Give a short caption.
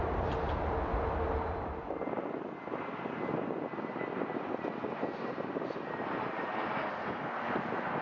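Boeing 777X's GE9X jet engines running on the runway, loud, with a deep low rumble.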